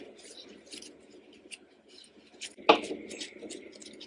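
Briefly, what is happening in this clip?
Pliers and a thin rusty metal rod scraping and clicking inside the arm of an antique cast-iron sewing machine.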